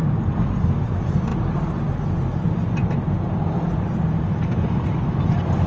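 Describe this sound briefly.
Steady low engine and tyre rumble of a Honda car driving at town speed, heard from inside the cabin.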